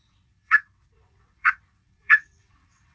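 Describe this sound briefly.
Yellow-vented bulbul (trucukan) giving its basic call.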